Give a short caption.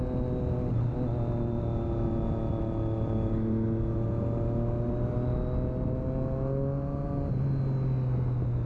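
Motorcycle engine under way, revs climbing and falling back repeatedly as the bike accelerates and changes gear.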